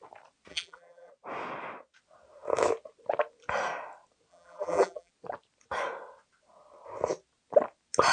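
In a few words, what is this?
slurping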